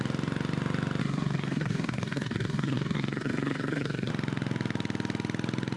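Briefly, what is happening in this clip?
A small stand-on mini loader's engine runs loud and steady.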